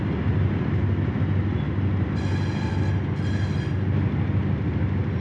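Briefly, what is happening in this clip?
GE B23-7 diesel locomotives' 12-cylinder engines drone steadily and grow louder as the train approaches, with wheels clicking over the rails.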